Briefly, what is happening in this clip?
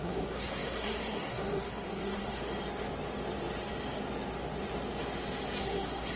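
Bandsaw running and cutting through a pecan log.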